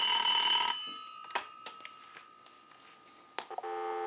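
Bellsouth Trimline telephone ringing on a test ring cycle, the ring stopping about a second in. A few light clicks follow as the handset is lifted, then a sharp click and a steady dial tone starting near the end, heard through an amplified pickup.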